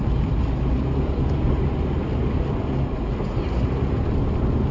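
Steady engine and road noise inside a moving car, recorded by a dashcam, with tyre hiss from the wet road.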